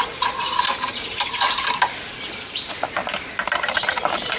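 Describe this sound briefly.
Scattered clicks and knocks of the dipstick and a plastic oil funnel being handled in the engine bay.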